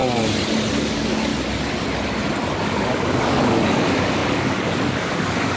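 Street traffic noise with a car driving past: a steady rushing hiss that swells a little around the middle.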